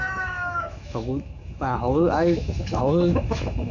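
A rooster gives a short, steady call near the start, followed by a person speaking and laughing in a few short bursts.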